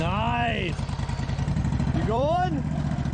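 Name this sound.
garden tractor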